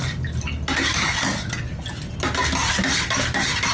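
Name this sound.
spoon stirring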